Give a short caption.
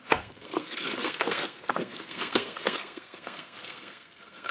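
Clear plastic film wrapping crinkling and rustling in stop-start handfuls as it is pulled off a mini deep fat fryer, mixed with knocks and clinks of the fryer's plastic lid and metal pot being handled as the lid is opened and a cardboard insert is lifted out.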